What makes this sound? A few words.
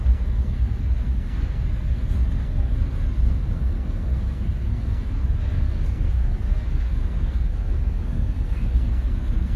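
ship engine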